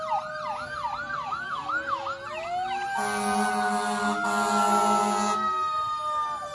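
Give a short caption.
Fire truck sirens passing close by.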